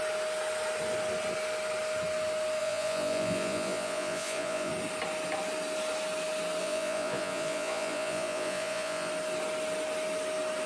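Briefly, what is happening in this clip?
Ash vacuum running steadily with a constant whine, its nozzle sucking ash out of a pellet boiler's ash pan.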